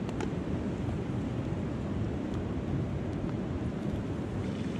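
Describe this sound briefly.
Campfire burning with a steady low rush, with sharp pops from the burning wood.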